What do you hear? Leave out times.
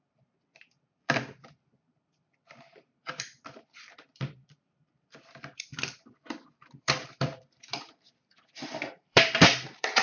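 Irregular bursts of crinkling, rustling and tearing as trading-card box packaging and its plastic wrap are handled and ripped open.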